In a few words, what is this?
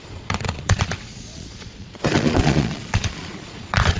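fireworks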